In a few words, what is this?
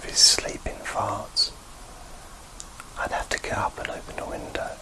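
whisper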